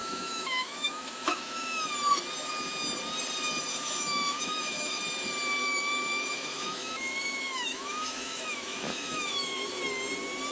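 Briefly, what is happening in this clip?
Handheld rotary tool running at high speed with a faint, steady whine as its bit grinds sheet steel. The pitch dips repeatedly and recovers as the bit bears down on the metal and the motor slows under load.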